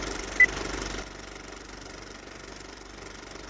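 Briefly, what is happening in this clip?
Film-leader countdown effect.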